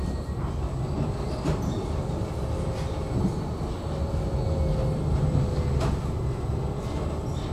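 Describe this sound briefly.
Tram running along its rails: a steady rumble of wheels and running gear.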